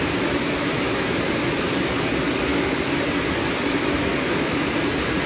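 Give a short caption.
Dryer blowers of a Christ rollover car wash gantry running: a steady, loud rush of blown air with a low hum under it as the car is dried.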